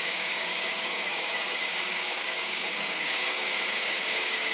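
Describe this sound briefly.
Large sawmill band saw running and ripping long, thin wooden planks: a loud, steady high-pitched hiss with a faint hum beneath.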